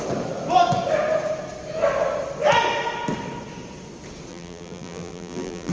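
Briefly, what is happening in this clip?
Basketball players' voices shouting and calling out across a covered court, with occasional sharp thuds of the ball hitting the concrete floor.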